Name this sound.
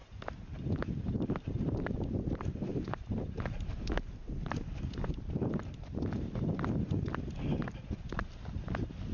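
footsteps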